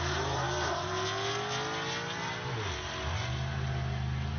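Drag cars launching hard off the line, a 1,000-plus-horsepower 2015 Mustang among them: engines at full throttle with pitch climbing steadily, then a dip and climb again about two and a half seconds in as a gear shift goes through.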